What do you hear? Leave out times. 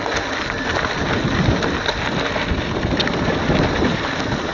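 Wind buffeting the microphone of a bicycle-mounted or handheld camera as the bike rolls downhill. The rush grows steadily louder as the bike picks up speed.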